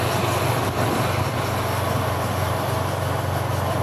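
Motorbike engine running steadily while riding, a low even hum under wind and road noise.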